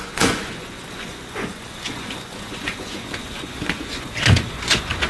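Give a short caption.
Knocking on a door.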